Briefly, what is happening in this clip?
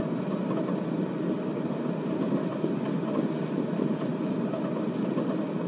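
Car driving slowly, with a steady engine and road noise and a constant low hum.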